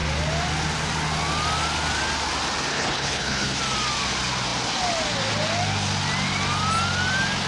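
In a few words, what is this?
fire engine siren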